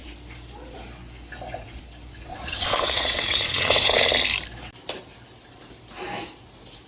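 Water from a kitchen tap running and splashing into a vessel for about two seconds, then cut off suddenly; a few faint short handling sounds come before and after.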